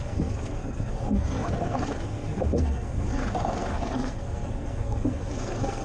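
Steady wind and sea noise around a rigid inflatable boat drifting at sea, with a few short, dull knocks on the hull or deck.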